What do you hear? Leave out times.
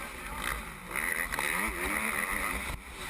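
Motocross bike engine heard close from the onboard camera, revving up and dropping back over and over as the rider accelerates out of turns and shifts on the dirt track.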